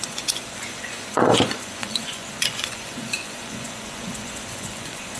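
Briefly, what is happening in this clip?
Small metal clicks and taps as lock pins, springs and tweezers are handled over a pinning tray.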